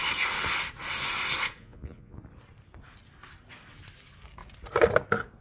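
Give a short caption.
Aerosol throttle body cleaner spraying through its straw in repeated short hissing bursts.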